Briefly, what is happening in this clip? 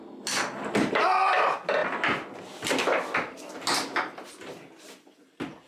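Foosball game: the ball and rod-mounted players knocking and clacking against the table in a run of sharp hits, with excited voices in between.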